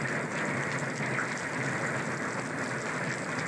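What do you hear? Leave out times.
Steady rain falling: a constant, even hiss of raindrops that holds the same level throughout.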